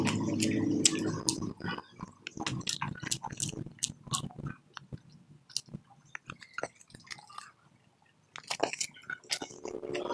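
Close, wet chewing and mouth clicks of a child eating cabbage omelette and rice, in irregular small smacks. A steady background noise fades out about one and a half seconds in, and the chewing pauses briefly near the end.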